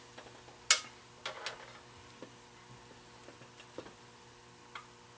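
Light, irregular clicks and knocks of a tractor dash panel fitted with gauges being handled and set down on a workbench, the sharpest about half a second in. A steady low hum runs underneath.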